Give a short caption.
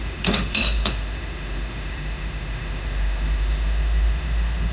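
A few light clinks of a metal spoon.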